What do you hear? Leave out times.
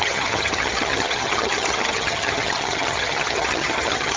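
Shallow creek water running and splashing over rocks and a small ledge, a steady babble.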